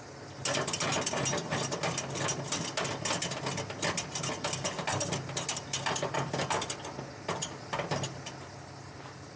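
Ratchet on a tie-down strap being cranked to tighten it down on a load: rapid runs of sharp metal clicks from the pawl, starting about half a second in and stopping a little before the end.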